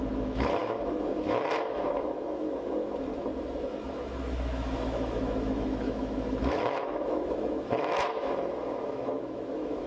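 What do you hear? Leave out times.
Ford Mustang GT's 5.0 L V8 running through a Corsa Extreme cat-back exhaust, idling and revved a few times.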